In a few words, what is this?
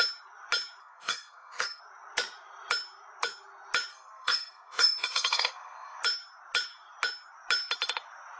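blacksmith hammer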